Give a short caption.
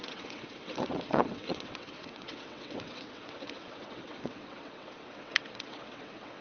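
Wind rushing over the microphone and road noise from a moving bicycle.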